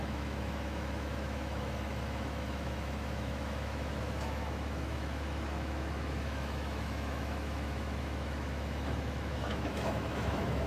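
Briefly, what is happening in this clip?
Truck engine running steadily.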